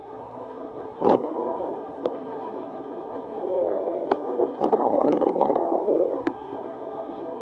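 Handheld fetal Doppler's speaker hissing with static as the probe is moved over a pregnant belly. It swells into a louder whooshing from about three and a half to six seconds in, with a few sharp clicks along the way.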